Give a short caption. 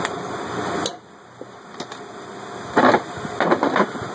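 US Blind Stitch Machine Corp 1118-2 commercial blind stitcher running steadily as it sews a blind hem into folded fabric.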